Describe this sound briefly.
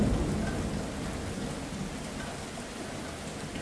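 Steady rain with thunder.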